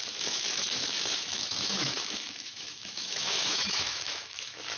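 Clear plastic wrapping crinkling as it is pulled off a small hard-shell storage case, easing off briefly about halfway through.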